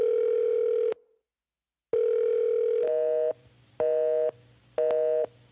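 Telephone tones: a steady dial tone sounds twice for about a second each, then three short two-pitch beeps come about a second apart, with a couple of brief faint noises near the end.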